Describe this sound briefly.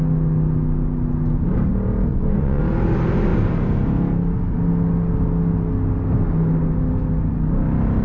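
Straight-piped SRT Jeep Grand Cherokee V8 exhaust, heard from inside the cabin while cruising on the highway. The engine note steps up and down in pitch several times and swells into a few short, louder surges.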